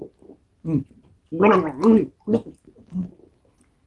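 A man gargling and gurgling a mouthful of water in his throat without swallowing it, in a run of short wavering gurgles, the longest and loudest about halfway through.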